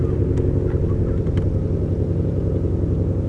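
Steady low drone of a boat motor running, a stack of low tones with a fast pulsing beat; some of its higher tones drop away about half a second in.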